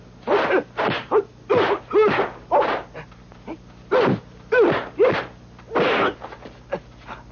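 Martial-arts fighters' shouted battle cries (kiai) and yelps, about a dozen short, sharp cries in quick succession that thin out near the end.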